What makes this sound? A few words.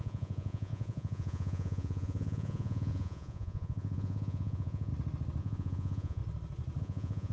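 motorcycle engine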